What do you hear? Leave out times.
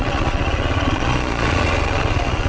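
Royal Enfield Himalayan's single-cylinder engine running steadily at low speed on a dirt track.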